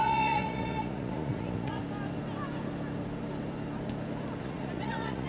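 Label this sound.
players' shouts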